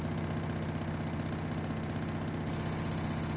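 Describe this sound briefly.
Candy washing machine in its final spin, the drum and motor turning at a steady speed: an even hum with a thin high whine that neither rises nor falls.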